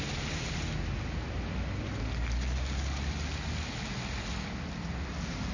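Decorative fountain jets spraying and splashing into a stone basin: a steady hiss of falling water that thins out about half a second in and comes back near the end. Under it is a low rumble of passing traffic.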